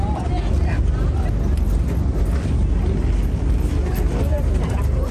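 A boat's engine running at idle, a loud, steady low drone, with people talking faintly.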